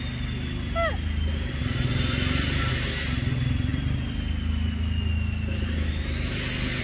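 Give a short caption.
A steady low engine-like rumble, as of a motor vehicle running.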